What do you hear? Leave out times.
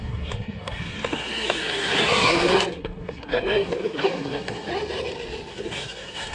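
Traxxas Mustang GT radio-controlled car driving on asphalt, heard from a camera on board: motor and gears whirring with tyre noise and sharp ticks from small jolts.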